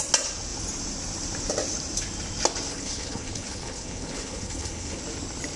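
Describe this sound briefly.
Masala-coated fish pieces dropped into hot oil in an aluminium kadai.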